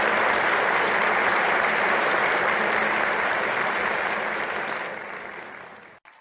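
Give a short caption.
An audience applauding steadily on an old, narrow-band film soundtrack.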